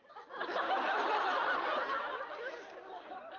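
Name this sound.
audience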